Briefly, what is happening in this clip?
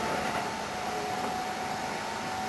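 Keikyu 600 series electric train running, heard from inside the passenger car: a steady rumble of wheels on rail.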